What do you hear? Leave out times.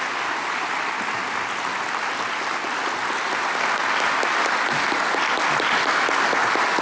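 Audience applauding, a dense patter of handclaps.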